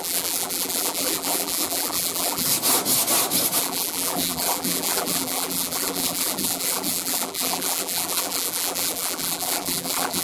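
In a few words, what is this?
sanding board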